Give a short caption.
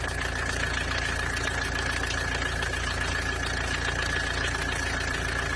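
Peugeot 505 GLD's four-cylinder diesel engine idling steadily, with a constant high whine over the running.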